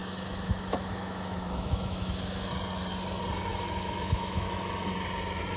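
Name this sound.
rotary polisher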